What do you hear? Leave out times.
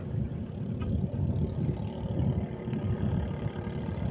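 A motor running steadily: a low, uneven rumble with a faint steady hum above it.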